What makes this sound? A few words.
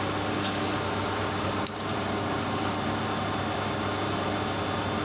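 lathe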